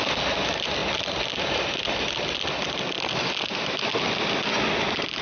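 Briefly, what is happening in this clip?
A city tram passing close on street rails.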